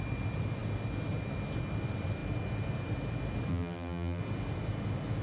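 Walk-in freezer condensing unit running during a pump-down: the compressor and condenser fan give a steady low hum as the low side is pulled down with the receiver valve front-seated.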